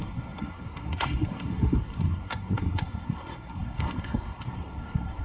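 A metal flat-blade screwdriver is prying and scraping against the plastic brush-roll housing of a Shark Navigator vacuum while a wheel axle rod is worked out. It gives scattered small clicks and scrapes over a low handling rustle, with one sharp click about half a second in.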